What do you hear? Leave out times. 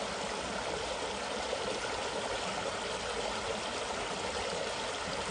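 River water flowing fast over rocks in a shallow riffle, a steady, even rushing with no pauses.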